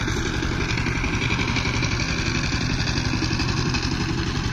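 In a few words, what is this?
power tiller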